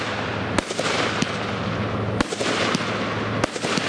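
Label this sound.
firework cake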